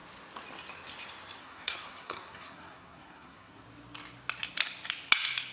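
Light metal clinks and knocks from the steel spare-wheel winch mechanism and a welder's earth clamp being handled on a concrete floor, scattered at first and bunching up near the end with one sharp knock about five seconds in. A faint low hum runs underneath.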